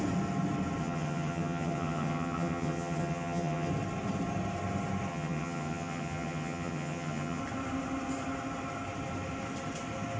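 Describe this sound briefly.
Squirrel-cage ginger crusher machine running steadily as it grinds fresh ginger into pulp: a continuous mechanical hum with several steady tones over a rushing noise.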